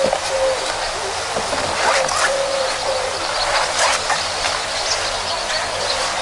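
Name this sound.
outdoor ambience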